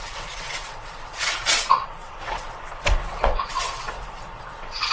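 Paper rustling and soft handling knocks as pages are leafed through, with two low thumps a little past the middle.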